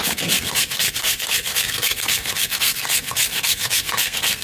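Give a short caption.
An onion being sliced on a handheld slicer, with rapid rasping strokes one after another.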